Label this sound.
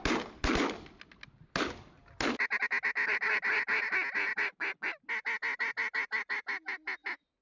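duck call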